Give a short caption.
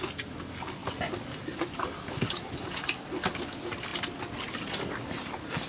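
Several people eating with their hands, chewing and lip-smacking over fried chicken and rice: irregular wet smacks and clicks.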